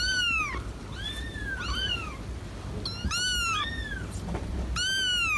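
Kittens mewing: a string of about six short, high-pitched mews, each rising then falling in pitch, some overlapping at different pitches.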